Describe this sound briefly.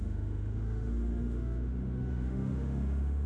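Vehicle engine pulling away.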